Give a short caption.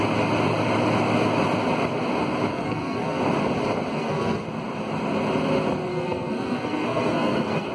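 Inside a Scania K230UB city bus under way: the rear-mounted Scania DC9 diesel is running with its radiator fan howling, over steady road noise.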